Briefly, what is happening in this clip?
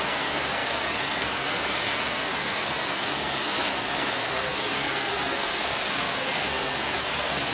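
Steady rushing noise of air-resistance fan bikes (air bikes) being pedaled, their fan wheels churning air without a break.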